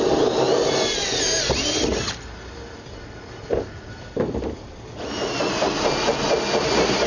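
Cordless drill cutting through a plastic bed liner and a steel truck bed with a 3.5-inch hole saw: two bursts of cutting with a high, wavering whine, separated by a pause of about three seconds that holds a couple of light knocks.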